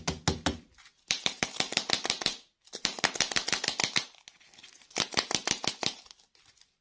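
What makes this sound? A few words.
candy wrapper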